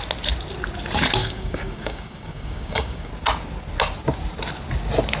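Slime being squeezed and kneaded between the fingers, giving scattered small wet clicks and pops, the sharpest a little past the middle.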